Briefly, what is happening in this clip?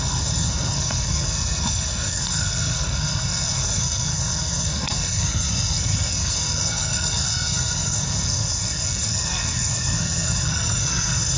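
Steady high-pitched chorus of insects buzzing in several even tones over a low rumble.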